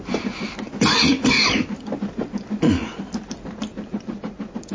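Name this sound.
cough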